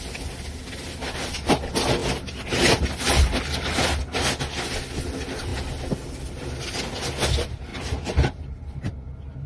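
Powdered detergent poured from a bag onto soap bars in a pan: a dense, crackly hiss of falling granules with many small ticks. It stops about eight seconds in, and a couple of single clicks follow.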